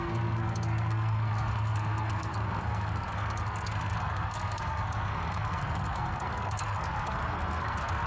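Lump charcoal burning in an open charcoal grill, crackling with irregular sharp pops over a steady low hum.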